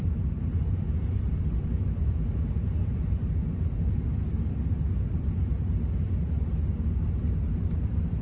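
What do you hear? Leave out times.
Steady low rumble inside the cabin of a British Airways Airbus A380 climbing after takeoff: engine and airflow noise from its Rolls-Royce Trent 900 turbofans, heavy in the bass and even in level.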